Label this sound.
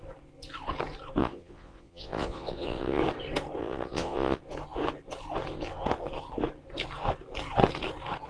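ice chewing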